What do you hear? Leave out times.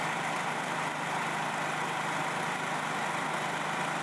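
Small portable generator engine running steadily at about 3,100 RPM on gasoline vapor drawn through its carburetor, under the control of its governor.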